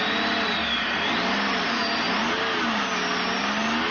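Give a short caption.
BMW M51 2.5-litre straight-six turbo-diesel running on a test stand. It is revved up and down several times.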